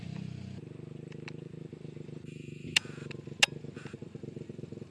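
Dirt bike engine running steadily at a constant pitch. Two sharp clicks come about three seconds in, roughly half a second apart.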